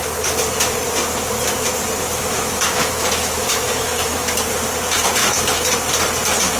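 Many honey bees buzzing steadily as they swarm over comb set out for them to feed on. Scattered sharp clicks run through the buzz.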